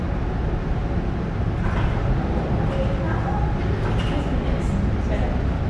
Calgary +15 1st St SW bridge
sound of the bridge on the +15 walkway Calgary